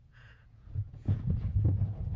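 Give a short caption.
Dogs playing, breathing hard in short noisy gusts.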